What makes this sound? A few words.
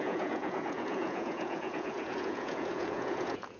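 model train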